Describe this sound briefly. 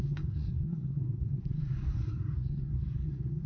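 Steady low rumble from a running motor, with scattered light metallic clicks of a wrench loosening and unscrewing a Mercedes 190E differential's fill plug.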